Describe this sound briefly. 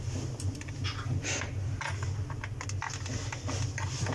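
Scattered light clicks, taps and scrapes of fingers and small tools working on a laptop's plastic base casing, over a steady low hum.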